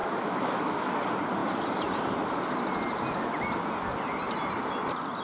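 Steady background noise with small birds chirping: a rapid trill about two and a half seconds in, then a few quick falling chirps.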